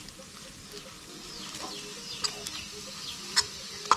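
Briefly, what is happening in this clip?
A metal fork stirring scrambled eggs in a frying pan, its tines clicking and scraping against the pan again and again over a steady sizzle of the cooking eggs.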